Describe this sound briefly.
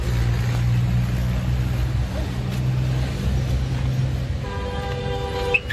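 Roadside traffic: a vehicle engine running with a steady low rumble.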